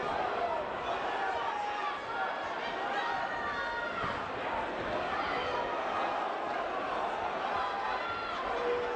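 Boxing spectators shouting and chattering, many voices overlapping at a steady level.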